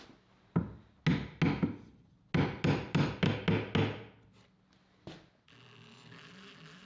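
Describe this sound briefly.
Light taps and clicks of a steel undermount drawer slide being set against a plywood drawer to mark the pin hole.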